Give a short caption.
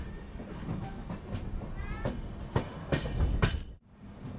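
Passenger train wheels clacking irregularly over rail joints above a steady low hum, heard from on board a moving express train.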